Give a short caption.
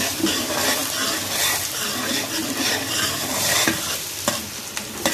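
Sliced onions frying in a large metal pot of hot oil, foaming and sizzling steadily, while a metal ladle stirs and scrapes against the pot.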